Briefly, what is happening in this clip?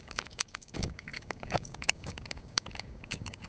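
Handling noise: wooden sifter frames and boards knocking and scraping on a tabletop, with small metallic clinks, in irregular clicks and a few heavier thuds.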